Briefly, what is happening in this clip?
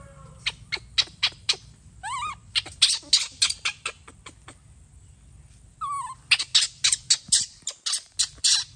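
Birds chirping: runs of sharp, high chips in quick series, broken by short pauses, with a short rising call now and then.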